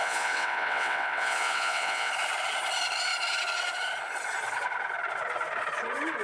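Band saw blade cutting through a piece of wood: a steady rasping hiss that starts abruptly as the blade enters the wood and thins out over the last few seconds.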